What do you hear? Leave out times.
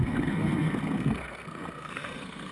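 Scuba diver's regulator exhalations heard underwater.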